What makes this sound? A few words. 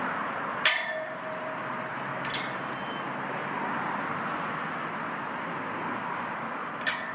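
whip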